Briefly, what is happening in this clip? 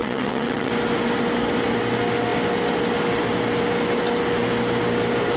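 Steady hum of running machinery with a constant low tone over an even background roar, typical of a ship's refrigeration machinery space.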